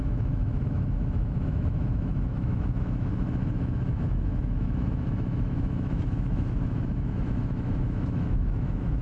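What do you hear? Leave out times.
Steady cabin noise of a car driving on a wet road: a low engine and road rumble with tyre noise, heard from inside the car.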